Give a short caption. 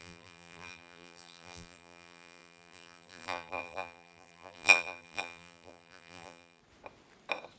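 Kitchen clatter of utensils and dishes: scattered knocks and clinks against pots and bowls.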